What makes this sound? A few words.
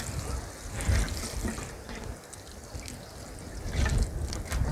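watering can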